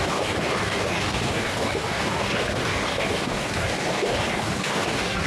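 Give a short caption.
Pool water trickling and lapping steadily.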